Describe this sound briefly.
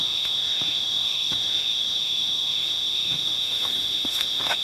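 Night chorus of crickets: a steady, unbroken high-pitched trill with a faint pulsing edge. A few short crunches of footsteps on rubble come through it.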